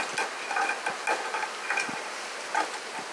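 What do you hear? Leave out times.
A cat's claws scratching and raking a wooden porch post, heard as irregular, sharp scratchy clicks.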